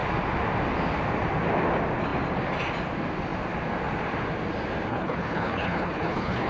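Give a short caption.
Steady jet airliner engine noise at taxi power, an even rumble and hiss with no distinct events.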